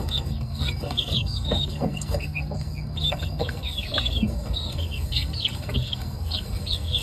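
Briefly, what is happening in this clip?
A small flock of young chickens peeping continuously: a dense run of short, high-pitched cheeps.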